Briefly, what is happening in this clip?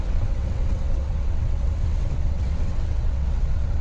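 Steady low rumble of a moving vehicle.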